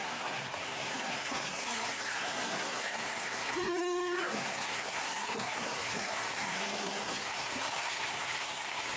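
Milk gushing from the spout of an Urban mobile calf-milk feeder into a plastic bucket: a steady splashing rush as the bucket fills and the milk foams up. Calves give a few short calls in the background.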